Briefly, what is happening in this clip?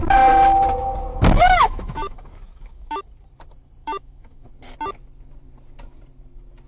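Dash-cam audio inside a moving car.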